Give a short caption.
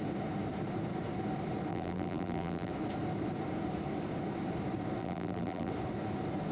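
Steady cabin noise of a jet airliner in cruise, heard from inside the cabin: an even, unchanging rumble weighted toward the low end.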